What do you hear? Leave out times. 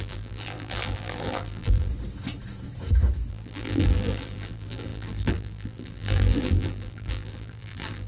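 Irregular knocks and crunches as a large green iguana bites and chews carrot pieces on a wooden shelf, his jaws bumping the board; his mouth is deformed by metabolic bone disease, so he struggles with the last pieces. A low steady hum sits underneath.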